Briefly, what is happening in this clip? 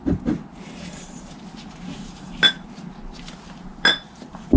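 Cylinder liner with its piston and connecting rod being handled on a workbench.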